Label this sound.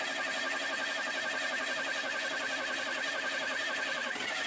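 engine starter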